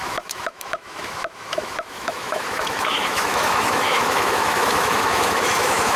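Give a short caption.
Wooden pestle pounding in a wooden mortar.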